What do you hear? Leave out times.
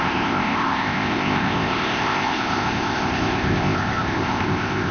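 Kubota L3800 compact tractor's three-cylinder diesel engine running steadily as the tractor drives and works its loader.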